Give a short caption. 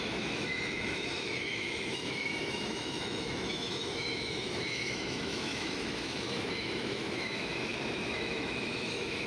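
New York City subway train running past the platform: a steady loud rumble of the cars with steel wheels squealing in high wavering tones against the rails.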